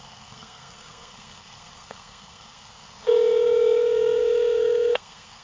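Outgoing phone call's ringback tone played through a smartphone's speaker: one steady ring lasting about two seconds, starting just past halfway through after near silence. It means the call is ringing at the other end and has not yet been answered.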